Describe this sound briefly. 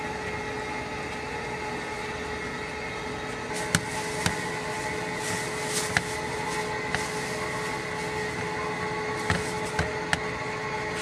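Steady hum of kitchen machinery, with sharp metallic clicks and taps of a fork and pie tins against a steel sheet tray as pie edges are crimped.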